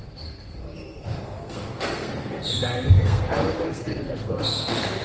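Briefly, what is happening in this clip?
Squash play echoing in a large hall: short high squeaks of court shoes on the wooden floor, a couple of sharp thuds from ball strikes, and voices in the background.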